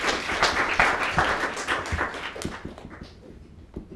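Audience applauding, many hands clapping together, dying away about three seconds in.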